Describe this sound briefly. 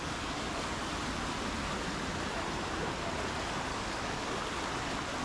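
Waterfall rushing steadily and loudly: an even, unbroken noise of falling water.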